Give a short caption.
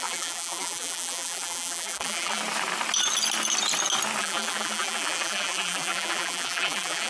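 A pot of ramyeon boiling hard on a portable gas stove.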